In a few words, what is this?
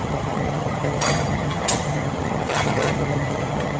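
workshop ambience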